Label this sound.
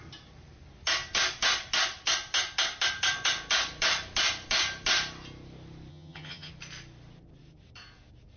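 hammer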